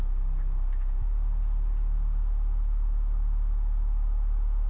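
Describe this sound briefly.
Deep, steady low rumbling drone, an unbroken horror-film sound bed.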